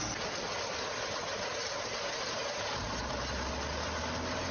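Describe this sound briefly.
Bizon combine harvester running steadily as it works the field, a continuous engine and machinery sound.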